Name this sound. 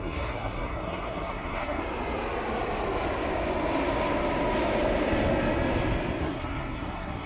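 jet airliner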